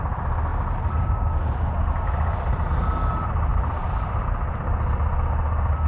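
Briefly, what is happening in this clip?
Steady outdoor background noise with a strong low rumble.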